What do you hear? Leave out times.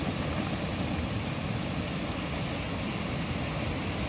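Ocean surf breaking on a rocky reef and washing in over the rock ledges and cobbles, a continuous rush with wind rumbling on the microphone.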